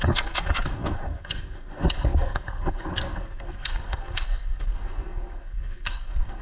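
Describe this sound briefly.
Paintball marker shots.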